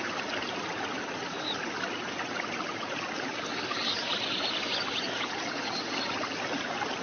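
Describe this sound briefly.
River water flowing over rocks: a steady, even rush of running water.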